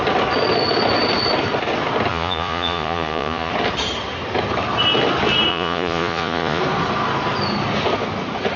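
Loud, steady street din with a constant rumble of traffic. Short high beeps come through a few times, and sharp clatters sound around the middle.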